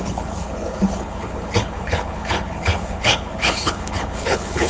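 German Shepherd bitch panting in labour while delivering her first puppy: a run of quick breaths, about two or three a second, starting a little over one and a half seconds in.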